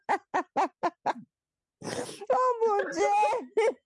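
A man laughing hard: a quick run of short "ha" bursts, about four a second, that breaks off a little past a second in, then a longer, drawn-out stretch of laughing voice.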